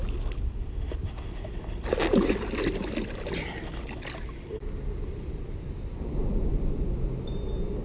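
A small channel catfish splashes into the river as it is released. Water then sloshes and laps against the boat over a steady low rumble.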